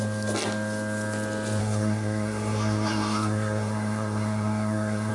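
Hot-air SMD rework station running with its air flow at minimum: a steady hum from its blower. A light click comes a little under half a second in.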